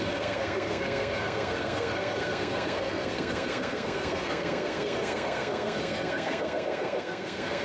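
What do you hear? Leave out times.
Freight train of covered grain hopper cars rolling steadily past at close range, with a continuous rumble and the clickety-clack of steel wheels over the rails.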